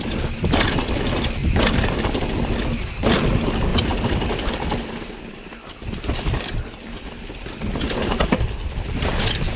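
Mountain bike riding over a rough dirt trail: tyres rumbling, wind noise on the microphone, and sharp knocks and rattles from the bike hitting bumps, easing off briefly about five and a half seconds in.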